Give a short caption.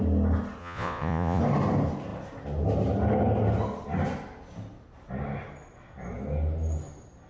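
Siberian husky and puppy growling in rough play.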